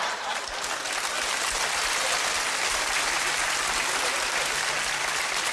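Studio audience applauding steadily after a joke, with some laughter mixed in.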